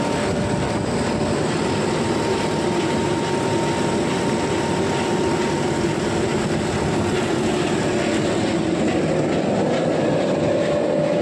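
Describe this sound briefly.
Soya chunk extrusion plant machinery running.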